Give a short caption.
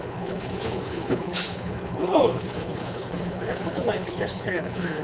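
A kitchen knife chops leafy greens on the counter with scattered sharp clicks.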